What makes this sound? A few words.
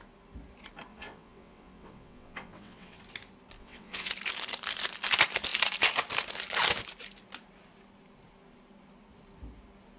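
card pack wrapper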